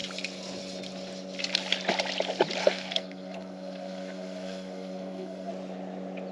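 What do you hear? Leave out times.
Steady hum of a boat motor running.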